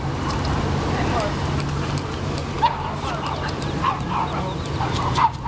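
Ducks calling in short scattered chirps, more often in the second half, over a steady low traffic hum and faint voices.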